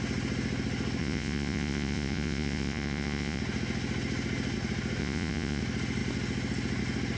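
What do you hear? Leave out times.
Tractor engine powering a water-well drilling rig, running steadily while the rig's hydraulics pull drill pipes out of the well; its tone shifts in steps several times.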